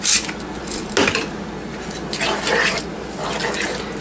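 A spoon stirring a thick, creamy chicken mixture in a skillet, giving soft wet squelching sounds, with a single sharp knock about a second in.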